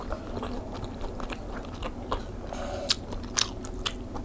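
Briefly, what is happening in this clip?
Close-up eating sounds of a person eating ox-bone soup with rice and noodles from a spoon.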